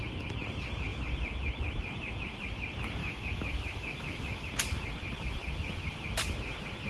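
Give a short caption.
A steady high buzzing trill, rapidly pulsing, over a low rumble of outdoor noise.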